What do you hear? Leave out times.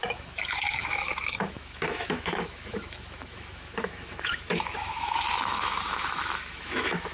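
Drinks being poured from bottles on a tray: glass and bottle clinks, with two spells of liquid pouring into glasses.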